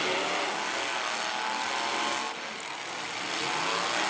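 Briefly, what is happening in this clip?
Several demolition derby cars' engines running and revving together, pitch rising and falling as they push and ram, with a few louder hits along the way.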